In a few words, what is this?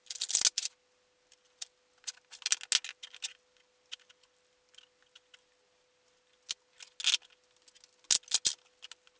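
orbital sander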